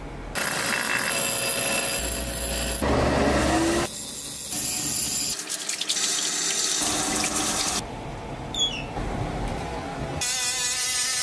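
Water running from a tap into a sink, amid a string of short workshop noises that change abruptly from one to the next.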